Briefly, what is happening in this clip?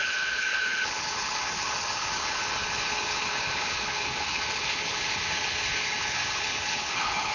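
CNC Shark HD4 router spindle running at a steady high whine as its small end mill cuts a pocket into walnut.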